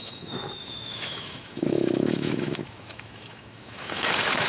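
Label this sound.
monkey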